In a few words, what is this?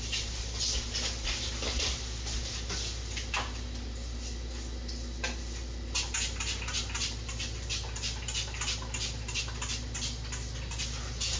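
clicks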